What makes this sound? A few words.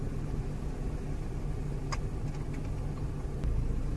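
car engine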